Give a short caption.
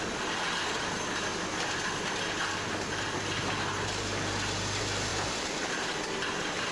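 Automated parts-handling machinery running: a continuous, loud clatter and rattle of conveyor and metal parts.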